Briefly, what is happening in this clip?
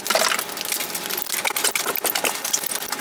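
A chamois being wiped over a car's paintwork, with flip-flop footsteps on a concrete floor, heard as a run of small pats, squeaks and clicks.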